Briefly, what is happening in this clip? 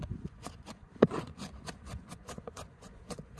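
Chef's knife chopping red onion on a wooden cutting board.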